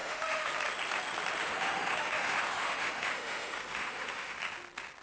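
Applause: a crowd clapping steadily, cut off suddenly near the end.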